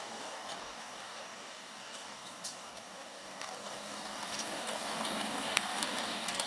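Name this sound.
miniature train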